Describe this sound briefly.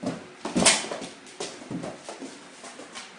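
Ridgeback puppy playing with a balloon on a tiled floor: an irregular run of short knocks and scuffs from claws, muzzle and the balloon.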